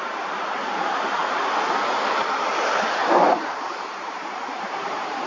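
Steady rushing outdoor noise that swells toward the middle, with a brief louder burst about three seconds in.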